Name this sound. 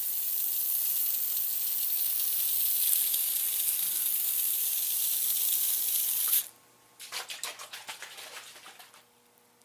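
aerosol spray can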